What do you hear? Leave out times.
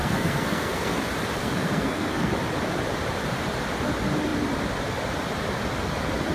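Ocean surf breaking and washing up the beach: a steady, even wash of noise.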